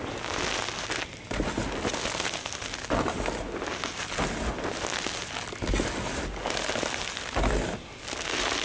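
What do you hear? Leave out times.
Hands squeezing and crumbling a heap of soft, powdery reformed chalk with small lumps in it: a continuous dry crunching and crackling, with frequent louder crunches as handfuls are crushed.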